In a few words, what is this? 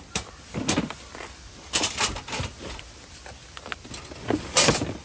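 cooler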